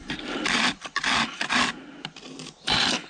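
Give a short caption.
Hand pruning saw cutting through a wooden pole.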